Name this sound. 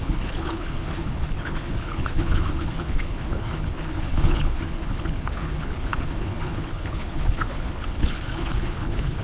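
kayak paddle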